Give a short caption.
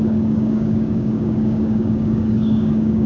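Steady low hum at one constant pitch, with a few faint soft taps.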